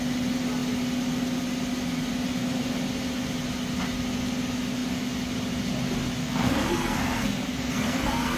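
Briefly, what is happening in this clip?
Doosan Lynx 220LMA CNC turning center running with its spindle at 1000 rpm: a steady mechanical hum with a constant low tone.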